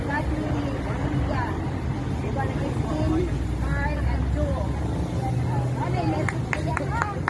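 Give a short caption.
Several people talking over one another outdoors, over a steady low traffic rumble.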